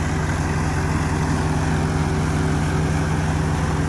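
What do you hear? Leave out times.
Swaraj 855 FE tractor's three-cylinder diesel engine running steadily under load as it drives a KS straw reaper, with the reaper's threshing and blower noise mixed in. The engine note holds even, showing no change in sound under the reaper's load.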